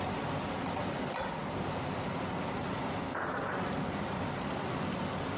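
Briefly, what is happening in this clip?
A black spatula stirring a wet, saucy stir-fry around a speckled non-stick wok over a steady sizzle.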